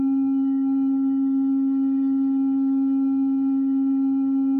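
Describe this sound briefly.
A loud, steady howl at one unchanging pitch from the public-address system: microphone feedback.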